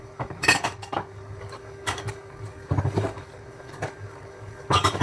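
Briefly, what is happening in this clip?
Dishes and pot lids clattering as they are handled and put away into a kitchen cupboard: a long run of irregular clinks and knocks, with a steady faint hum underneath.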